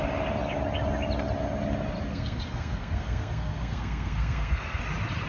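Outdoor city ambience: a low, steady traffic rumble with a sustained hum that fades out about two seconds in, and a few faint bird chirps.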